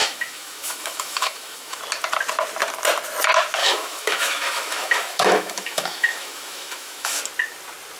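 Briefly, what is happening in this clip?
Metal hand-mixer beaters knocking and scraping against a glass bowl and working through lumps of freshly churned butter that has separated from the buttermilk. Scattered clicks and knocks.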